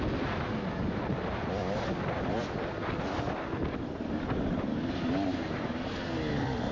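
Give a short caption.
Two-stroke enduro motorcycle engine running hard off-road, its pitch rising and falling over and over as the throttle is worked.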